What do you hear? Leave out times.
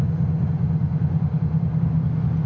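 Diesel engine of a 2TE10U locomotive, a 10D100 two-stroke opposed-piston unit, running with a steady low rumble as the locomotive moves slowly closer, growing gradually louder.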